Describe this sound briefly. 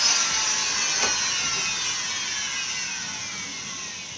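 Clicks and knocks of tools and wood being handled at a workbench.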